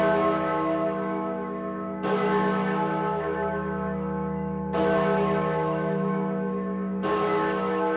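Great George, the large bell in the Wills Memorial Building tower in Bristol, swinging and striking four times about every two and a half seconds. Each stroke rings on in a dense, long-lasting tone over a steady low hum, heard close up in the bell chamber.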